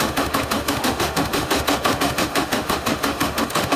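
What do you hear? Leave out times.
Computerised embroidery machine starting a stitch-out: a few separate slow clicks as it begins.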